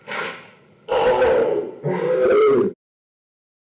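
A man yelling in pain as a wax strip is pulled from his leg: two loud, distorted yells, cutting off suddenly about three seconds in.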